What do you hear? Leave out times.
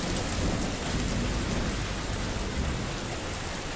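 Heavy rain falling steadily, a dense even hiss of drops.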